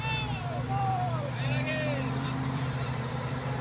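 Mitsubishi Fuso tanker truck's diesel engine running steadily as it climbs a muddy slope, with a few high, rising-and-falling calls over it in the first two seconds.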